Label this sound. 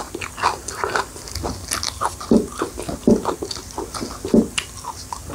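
chewing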